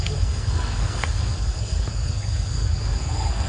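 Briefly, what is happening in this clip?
Outdoor ambience: a steady, high insect drone over a constant low rumble, with scattered soft clicks and a couple of faint short chirps.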